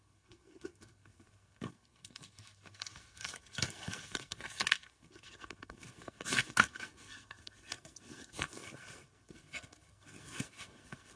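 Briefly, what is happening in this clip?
Handling noise from plastic headphones and their wires being moved about on a cardboard work surface: irregular clicks, light knocks and scraping rustles.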